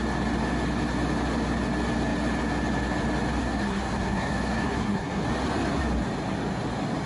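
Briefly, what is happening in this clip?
Barford 10-tonne swivel dumper's diesel engine running.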